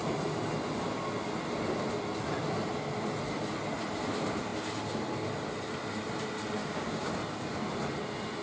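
Intermodal container wagons of a freight train rolling past at speed: a steady rumble of wheels on rail, with clanging from the wagons.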